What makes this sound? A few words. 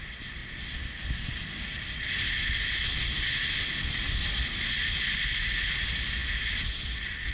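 skis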